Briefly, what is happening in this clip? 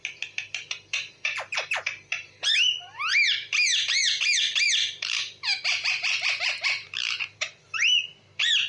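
Rose-ringed parakeet calling: quick runs of sharp chirps.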